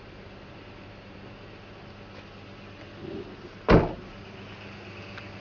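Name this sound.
car door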